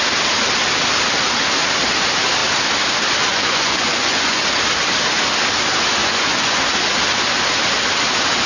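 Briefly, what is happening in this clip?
Twin Falls, a waterfall of two streams cascading down rock ledges, rushing steadily with an even hiss, strongest in the upper-middle range.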